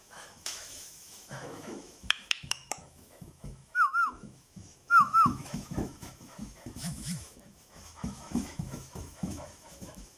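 Puppies and a dog playing rough together: two short, high whimpering yelps about three and a half and five seconds in, among scuffling, a few sharp clicks and short low grunting noises.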